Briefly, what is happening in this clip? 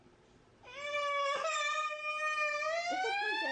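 A young boy crying.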